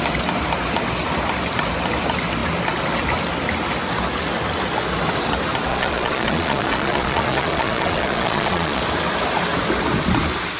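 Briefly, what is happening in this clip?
A cleaver chopping a vegetable on a wooden cutting board: about nine sharp, separate knocks at an uneven pace.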